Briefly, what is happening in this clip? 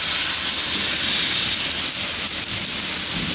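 Heavy thunderstorm rain pouring down, a dense steady hiss, with low rumbles of thunder.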